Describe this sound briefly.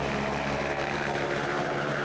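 AgustaWestland AW109 twin-turbine helicopter lifting off and climbing away, with steady rotor and turbine noise.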